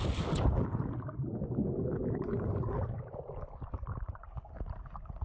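A rider splashing down into lake water from a drop slide: a short loud splash at the start, then water churning and gurgling around the body-worn camera, turning muffled after a second or so and slowly settling.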